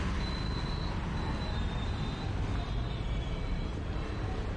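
Street traffic noise, steady and dense: auto-rickshaw engines and other vehicles running close by. Faint high tones come through briefly about half a second in and again a couple of seconds later.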